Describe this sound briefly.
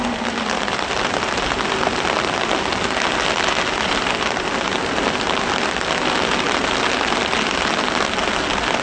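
Steady heavy rain falling on the station platform and tracks, a dense even hiss.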